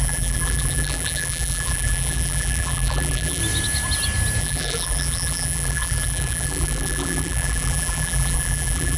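A hen giving a few short, soft, low clucks, spread out, over a steady low rumble.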